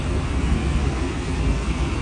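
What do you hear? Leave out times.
Steady low rumble of a streetcar travelling along its track, heard from inside the passenger cabin.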